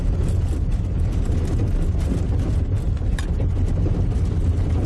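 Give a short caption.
Inside the cabin of a car driving fast on a dirt road: a steady low rumble of engine and tyres, with scattered light rattles and knocks from the car jolting over the rough track.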